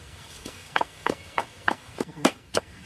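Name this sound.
mortar and pestle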